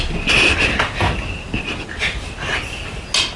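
Dog breathing and snuffling close by, in short irregular bursts.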